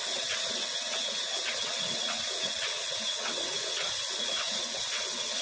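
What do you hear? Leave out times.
Large band saw cutting through a timber beam: a steady, loud hiss.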